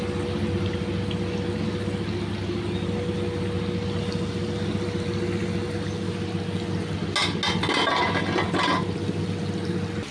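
Thenkuzhal (rice-flour murukku) deep-frying in hot oil in a steel pot: a steady sizzle over a low hum. A few sharp clinks come about seven and a half to eight and a half seconds in as the fried pieces are lifted out.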